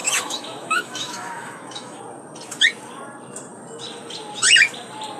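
Male cockatiel singing: short, sharp rising whistles and chirps, the loudest about two and a half seconds in and again about four and a half seconds in. Behind them a rapid, even pulsing chirr runs at the start, breaks off, and resumes near the end.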